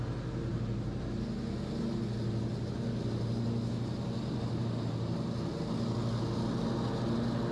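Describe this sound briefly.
Gas lawn mower engine running steadily at working speed, a constant engine drone whose level swells and dips slightly.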